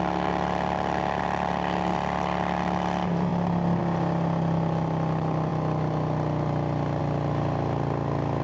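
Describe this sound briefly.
2017 Harley-Davidson Road Glide Special's Milwaukee-Eight 107 V-twin running at highway cruising speed through its exhaust, with wind rush.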